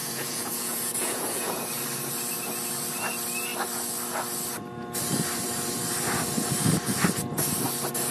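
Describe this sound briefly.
Compressed-air gravity-feed spray gun hissing steadily as it sprays finish onto bare pine, broken off briefly a few times, with a steady low hum underneath.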